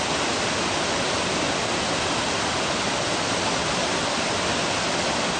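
Waterfall pouring into a rocky creek: a steady, even rush of falling water that cuts in suddenly and does not change.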